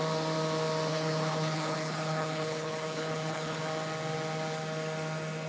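Delta 120 mm 12 V dual-ball-bearing brushless computer fan running: a steady rush of air over a low hum, with several steady whining tones from the motor and blades.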